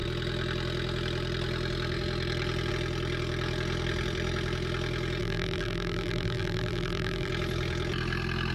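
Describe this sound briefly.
Road and engine noise from inside a moving car. After a short break, an Abarth 595's turbocharged four-cylinder starts, flares briefly and settles into a steady idle, heard close behind at its exhaust.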